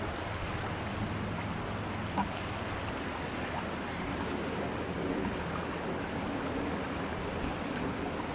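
Steady low drone of passing ships' engines over a hiss of water and wind, with a short bird call about two and a half seconds in.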